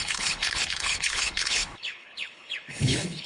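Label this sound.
sound effects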